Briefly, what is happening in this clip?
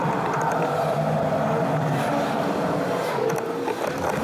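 Car driving in slow city traffic, heard from inside the car: engine and road noise whose pitch rises and falls as it speeds up and slows down.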